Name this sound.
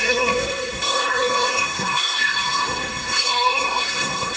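locomotive bell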